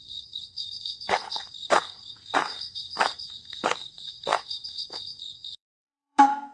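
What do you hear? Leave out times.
Night insect chorus of crickets trilling steadily.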